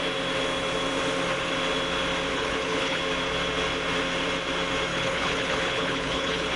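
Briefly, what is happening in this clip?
Steady drone of an industrial air compressor running, with a constant whine over a broad hiss and rumble that doesn't change throughout.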